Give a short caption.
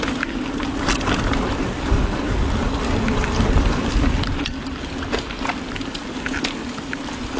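Mountain bike riding fast down a dirt trail: wind rumbling on the helmet or bike-mounted camera microphone over the hum of the knobby tyres, with frequent clicks and rattles from the bike over bumps.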